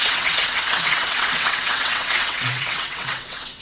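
Audience applauding: a steady patter of many hands clapping that dies away near the end.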